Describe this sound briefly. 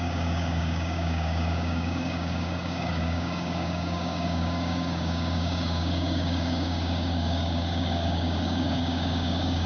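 Kubota L4508 tractor's diesel engine running steadily as it pulls a rotavator puddling a flooded paddy field, a constant low hum that grows gradually louder as the tractor comes closer.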